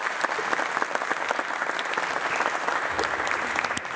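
Audience applauding, many hands clapping steadily and beginning to die down near the end.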